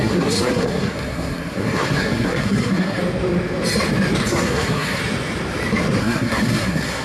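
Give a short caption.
Class 66 diesel-electric locomotive with its two-stroke V12 running as it hauls the Royal Scotsman coaches past, with a continuous rumble and the wheels clicking over rail joints.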